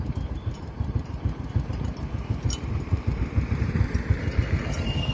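Motorcycle engine running steadily at low revs, with a rising whine near the end.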